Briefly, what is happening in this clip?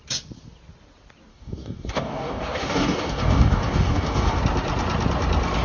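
A click.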